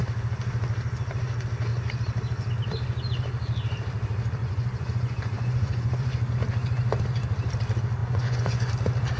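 Horse cantering on soft arena dirt, its hoofbeats faint, under a steady low mechanical drone that runs throughout; a few brief bird chirps come in the middle.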